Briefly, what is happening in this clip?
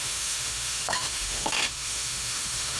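Masala-marinated grouper frying in hot oil in a pan: a steady sizzle that starts as the fish goes into the oil.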